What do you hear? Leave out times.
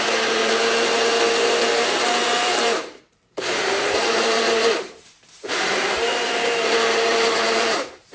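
Small personal bottle blender blending avocado, milk and ice, pulsed by its button. After a few light clicks as the bottle is seated on the base.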